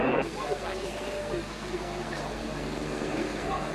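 Outdoor roadside ambience: a steady hiss with faint, distant spectator voices. It follows a louder sound that cuts off abruptly about half a second in.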